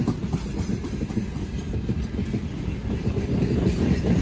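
Freight train wagons rolling past, their wheels clattering steadily over the rails.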